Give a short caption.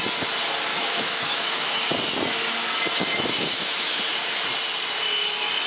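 Steady jet aircraft noise: a constant rushing hiss with a steady whine over it, holding one level throughout.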